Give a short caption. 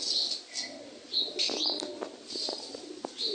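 Doves cooing over and over, with small birds chirping in short high notes.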